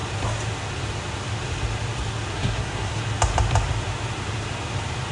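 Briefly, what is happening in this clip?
Yakisoba noodles being stir-fried in a pan, a spatula stirring and scraping through them.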